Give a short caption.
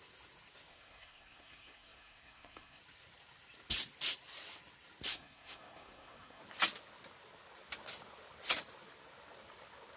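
Irregular hollow knocks and clatter of green bamboo poles being handled, set in place and worked with a machete, with a few longer scraping or rustling stretches between the knocks.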